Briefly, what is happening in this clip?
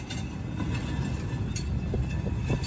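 Solar-powered electric railcar rolling along the track: a low rumble of its wheels on the rails that grows louder through the stretch, with a faint steady whine above it and a few light clicks.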